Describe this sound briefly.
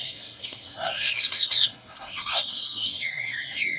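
Indian ringneck (rose-ringed) parakeets chirping and chattering: quick rising and falling chirps and short squawks that come in busy bunches with brief pauses between them.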